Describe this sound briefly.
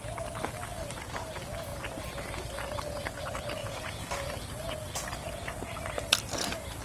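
Close mouth sounds of a person eating pork belly: chewing clicks and lip smacks.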